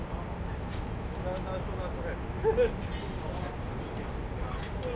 The general ambiance of Lexington Avenue in Manhattan, NYC. Sound of cars, workers, and people walking by.